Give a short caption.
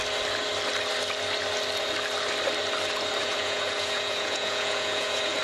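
Water from a hose splashing into a steel basin as nettle leaves are rinsed by hand, over the steady whine of a small motor water pump.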